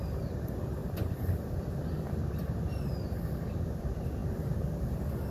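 Steady low rumble of background noise, with a few faint, short down-slurred bird chirps over it.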